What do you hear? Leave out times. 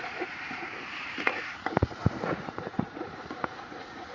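Onions and ginger-garlic paste sizzling as they fry in oil in a metal pot over a wood fire, with a metal ladle clicking and scraping against the pot as it is stirred.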